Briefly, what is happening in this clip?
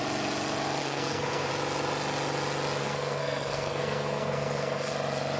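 Diesel tractor engine working hard at full load while pulling a weighted sled through soft ground.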